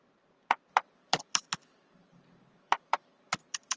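Computer keyboard typing: about ten sharp keystrokes in three short clusters with pauses between them, as numbers are keyed into a form.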